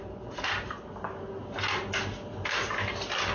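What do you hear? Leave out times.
Metal wire whisk beating a thick batter in a glass bowl, its wires clicking and scraping against the glass.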